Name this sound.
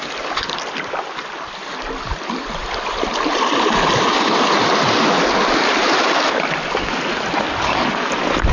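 sea water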